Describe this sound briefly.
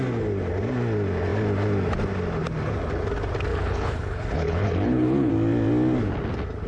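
Motocross dirt bike engine revving hard, its pitch repeatedly climbing and dropping as the rider accelerates, shifts and backs off over the jumps.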